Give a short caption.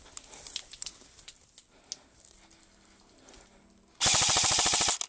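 Airsoft guns firing.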